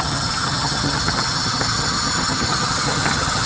Sound effects > Objects / House appliances
Stove on with pot of boiling water. Recorded with a Zoom H1essential